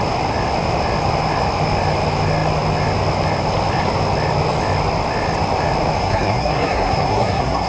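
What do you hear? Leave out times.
Evening pond ambience of calling insects.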